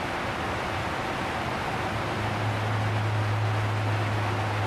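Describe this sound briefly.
Steady rushing noise of a ventilation blower with a low hum underneath.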